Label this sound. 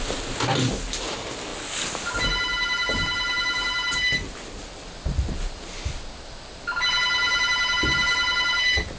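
telephone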